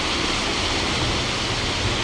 Soundscapes > Nature
White-throated sparrow / Bruant à gorge blanche Tascam DR-60 LOM Uši Pro (pair)
chirp, birds, bird, field-recording, nature